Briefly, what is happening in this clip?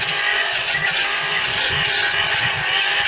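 Diesel pickup truck engine at full throttle dragging a weighted pull sled.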